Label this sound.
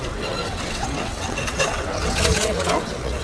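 camera shutter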